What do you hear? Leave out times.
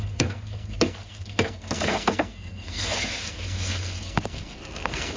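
A machete hacks at a woody sapling growing against a concrete wall.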